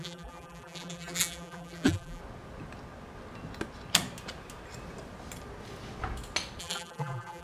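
Light metallic clicks and clinks of brake pads and small metal parts being handled by hand, a dozen or so at irregular intervals, while the pads are fitted to a Wilwood brake caliper.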